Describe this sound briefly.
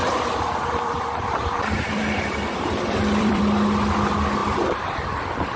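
Road traffic passing on a highway, with wind rushing over the microphone of the phone mounted on a moving bicycle.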